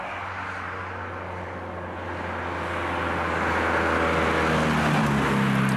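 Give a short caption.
Škoda Fabia rally car's engine revving hard, its note swinging up and down again and again through gear changes and lifts. After a break the engine runs steadier.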